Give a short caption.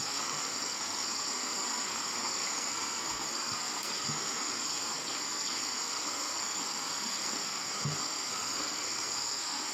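A steady high drone of many insects over the continuous rush of flowing river water, with a few brief knocks.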